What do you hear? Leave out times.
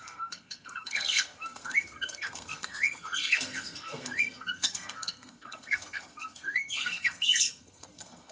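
Lovebirds bathing in a water bowl: splashing and flapping wet wings.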